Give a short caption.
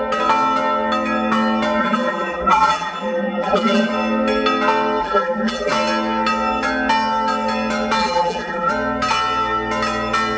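Peal of four swinging bronze church bells cast by the Felczyński foundry, tuned A¹, C², E² and G-sharp², ringing together in an open steel bell frame. Their strikes overlap in a steady, continuous clangour with long ringing tones.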